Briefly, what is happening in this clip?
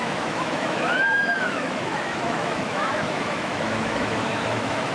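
Steady rush of flowing stream water, with many voices of a group of women in the water talking and calling out over it and some sloshing of water.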